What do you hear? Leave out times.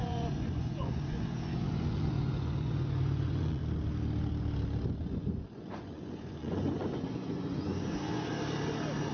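Turbocharged Mitsubishi Lancer's engine idling steadily.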